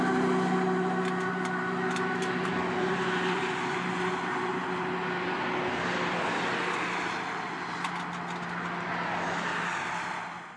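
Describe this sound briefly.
A 1996 Pierce Lance fire engine passes and pulls away on a run, with engine and road noise.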